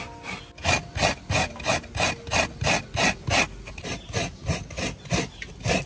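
Coconut half scraped back and forth over the serrated blade of a wooden coconut grater, shredding the fresh white meat. The rasping strokes are steady at about three a second and grow louder about half a second in.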